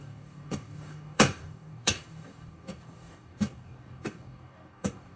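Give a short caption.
Garden hoe striking the soil again and again, working compost into the bed.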